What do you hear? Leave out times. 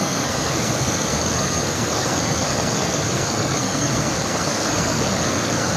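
Waterfall pouring down a rock face into a pool: a steady, unbroken rush of falling and splashing water.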